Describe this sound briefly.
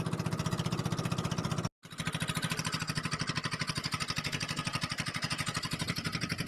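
Engine of a small wooden fishing boat running steadily under way.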